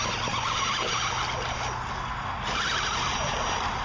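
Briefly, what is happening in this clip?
Axial SCX-10 electric scale RC crawler driving over grass and up a loose dirt and rock slope.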